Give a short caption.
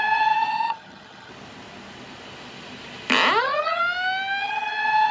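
A fire alarm voice-evacuation speaker sounds the whoop alert tone.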